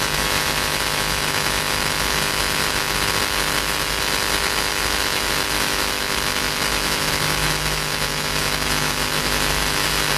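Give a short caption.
Steady electrical hum and hiss with no other sound: mains hum with many steady tones over an even hiss, the noise floor of an old video recording.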